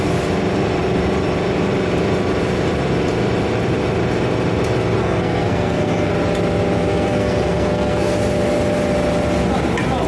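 Hydraulic power unit of a double-action scrap baling press running, a steady motor-and-pump drone with a constant hum.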